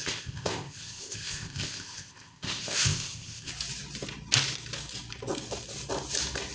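Scissors snipping through pattern paper in a run of short cuts, a couple of them louder than the rest.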